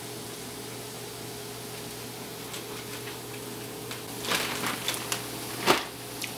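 Hash browns frying in a pan with a steady sizzle. A few sharp clatters and knocks of handling come near the middle, the loudest about five and a half seconds in.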